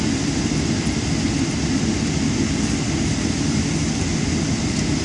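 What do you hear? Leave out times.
Cabin noise in a Boeing 777-300ER taxiing: a steady low rumble of the GE90 engines at taxi power, heard through the fuselage.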